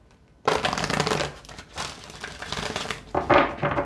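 Sacred Rebels Oracle card deck being shuffled by hand: a dense, rapid rustle of cards that starts about half a second in and runs for about three seconds, with a few sharper strokes near the end.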